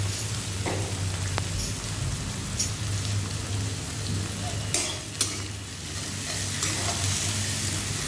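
Sliced onion sizzling as it fries in sesame oil in a heavy kadai, with a steady low hum underneath. A few short sharp clicks of a metal slotted spoon against the pan break in, the loudest a little past halfway.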